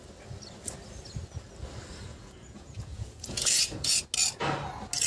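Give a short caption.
Handling noises of a plucked chicken carcass and a kitchen knife on a concrete floor: a few light clicks.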